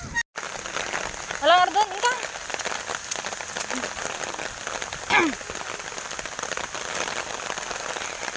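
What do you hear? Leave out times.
Steady rain falling, a continuous even hiss. A person's voice cuts in briefly a few times.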